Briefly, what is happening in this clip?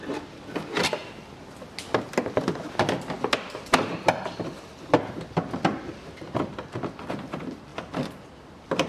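Plastic underbody splash shield being pushed and fitted into place, giving a run of irregular knocks and clicks of plastic against the car body.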